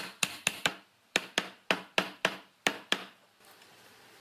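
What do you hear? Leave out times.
Hammer blows on wood, driving a glued cross-lap joint between two timber beams home.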